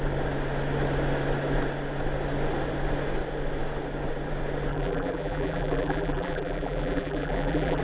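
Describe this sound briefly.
Honda GL1800 Gold Wing's flat-six engine running at a steady cruise under a dense rush of riding noise.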